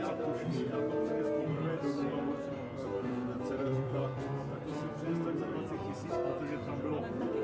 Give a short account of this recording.
Hospada Na Louži, Kájovská 66, 38101 Český Krumlov